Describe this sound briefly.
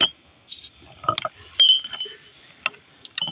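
A metal hand tool tapping on a river boulder.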